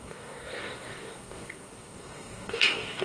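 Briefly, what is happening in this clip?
A crisp panipuri shell being dipped into a glass bowl of spicy pani and lifted out filled.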